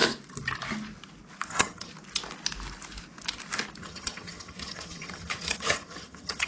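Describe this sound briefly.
Red slime being squeezed, stretched and kneaded by hand.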